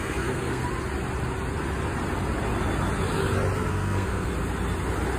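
Road traffic with a coach bus engine running as the bus pulls away: a steady low rumble that builds slightly toward the end.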